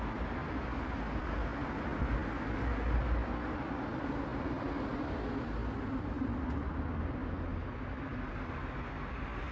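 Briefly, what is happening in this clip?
Steady city road-traffic noise.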